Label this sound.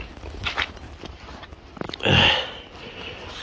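sniff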